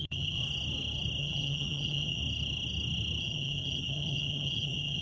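Crickets trilling, a steady, unbroken high-pitched chorus, with a fainter pulsing insect call above it about twice a second.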